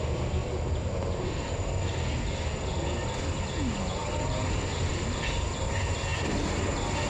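Steady, high-pitched insect drone over a low rumble, in a plantation ambience.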